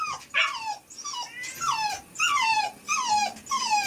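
Dog whining from the bathtub, a run of about eight short falling whines, roughly two a second. It is distressed and afraid to jump out of the tub.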